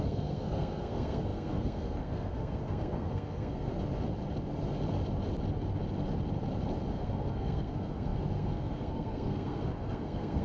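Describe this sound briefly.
Steady rush of wind buffeting the microphone of a camera on a road bike riding at speed, mixed with the rumble of tyres on tarmac.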